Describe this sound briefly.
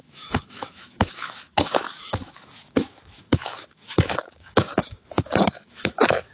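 Rock pick striking and prying at a packed dirt-and-rock wall to dig out an agate vein.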